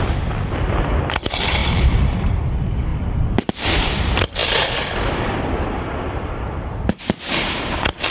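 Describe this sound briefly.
Fireworks display.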